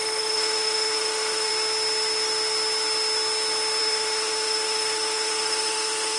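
DeWalt DCD771 20V MAX brushed cordless drill/driver running flat out with no load in first gear, the chuck free-spinning at about 470 RPM. The motor and gearbox give a steady whine that holds one pitch over a hiss.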